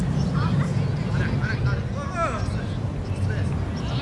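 Children's high-pitched shouts and calls during a youth football game, several short cries scattered through, over a steady low rumble.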